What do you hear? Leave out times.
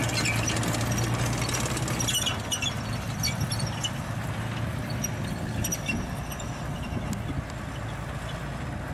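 BVP-1 (BMP-1) infantry fighting vehicle's diesel engine running with a steady low drone.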